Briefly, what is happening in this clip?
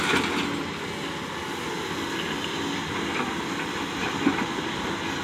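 Doosan DX225 excavator's diesel engine running steadily under load.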